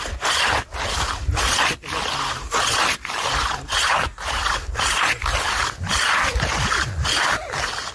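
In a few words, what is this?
ice saw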